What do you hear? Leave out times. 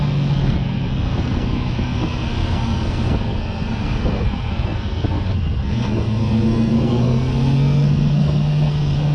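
Honda sportbike engine heard from on board over steady wind noise.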